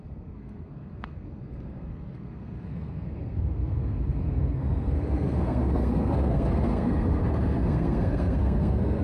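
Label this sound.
subway train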